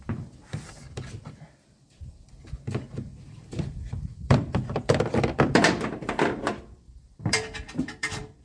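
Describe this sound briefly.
Scattered metal clinks and knocks as steel fifth-wheel hitch parts, bolt and plate, are handled and fitted by hand.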